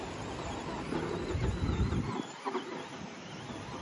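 Traxxas Slash 2WD RC truck running through loose sand, its electric motor and tyres heard over a low rumble that cuts out abruptly a little past halfway.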